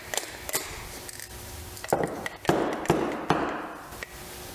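A run of sharp knocks and taps on a CP7732 compact impact wrench housing, as it is knocked to work loose broken air-motor parts stuck inside. Light clicks come first, then heavier knocks from about two seconds in.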